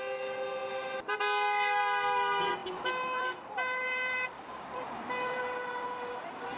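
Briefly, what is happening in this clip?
Passing vehicles sounding their horns one after another, truck air horns among them.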